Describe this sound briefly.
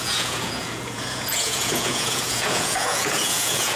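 Radio-controlled monster trucks racing across a concrete floor: their motors whine, rising and falling in pitch as they speed up and slow down, with tyre and chassis noise.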